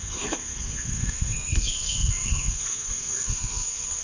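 Outdoor background of insects trilling, with a few short bird chirps about two seconds in, over low bumps from the phone being handled against the wooden box.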